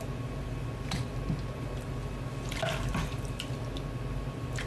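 Cooked vegetables being spooned onto tomato sauce in a glass baking dish: a few faint, soft wet plops and light clicks of the spoon, the clearest a little under three seconds in.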